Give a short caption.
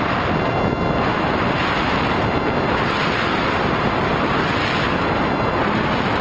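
Loud, steady rush of airflow over the onboard camera of a flying FPV wing.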